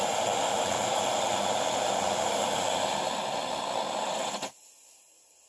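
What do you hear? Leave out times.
Clayton and Lambert brass pressurized blowtorch burning with a loud, steady rushing noise.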